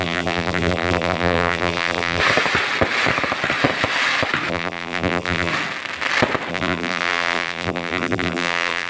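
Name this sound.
fireworks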